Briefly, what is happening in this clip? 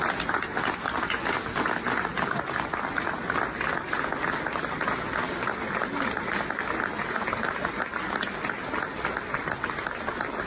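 Audience applauding steadily, a dense patter of many hands with sharper, louder claps from hands close by.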